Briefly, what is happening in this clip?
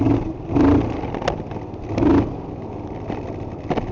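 Linhai 257cc four-stroke single-cylinder scooter engine running on the move.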